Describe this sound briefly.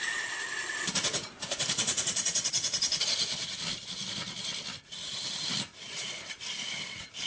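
A turning tool cutting into wood spinning on a large wood lathe: a continuous noisy cut with a high whine that shifts in pitch, broken by many short gaps.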